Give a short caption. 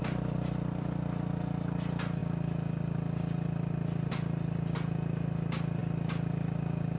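An engine running steadily: an unbroken low drone, with scattered sharp clicks and rattles over it.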